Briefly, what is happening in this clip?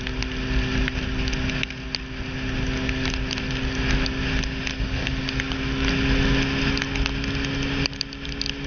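Sport motorcycle engine running at a steady cruise, a continuous hum whose pitch creeps slightly upward, over constant wind rush on the microphone with frequent crackles.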